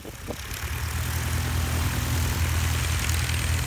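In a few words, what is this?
aircraft engine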